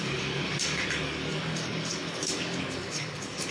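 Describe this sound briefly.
Guinea pig gnawing and chewing, giving short crisp clicks at irregular intervals over a steady low hum.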